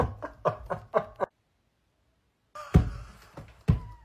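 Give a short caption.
Fits of uncontrollable laughter: rapid, repeated giggling bursts.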